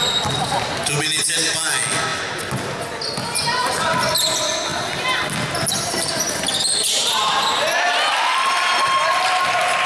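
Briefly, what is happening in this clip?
Basketball being dribbled during a game, with players and spectators calling out and chattering, echoing in a large sports hall.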